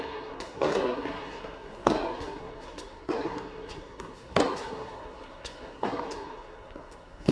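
Tennis rally on an indoor court, starting with a serve: seven sharp pops of rackets striking the ball, about one every 1.2 to 1.5 seconds, each ringing out in the hall's echo, with fainter ball bounces between.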